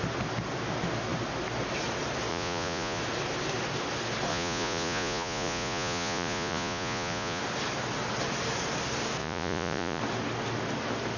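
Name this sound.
kitchen noise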